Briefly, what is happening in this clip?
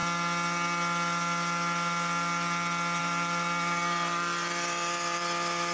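CNC milling machine running steadily, its spindle turning a diamond burr bit that is slowly milling 3 mm glass sheet under water: an even hum with a stack of high whining tones over a hiss. The machine is vibrating a lot as it cuts.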